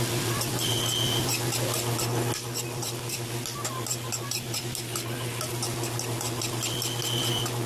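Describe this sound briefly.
Metal spoon clicking and scraping against an aluminium wok as vegetables are stirred, a rapid irregular series of ticks over a steady low hum.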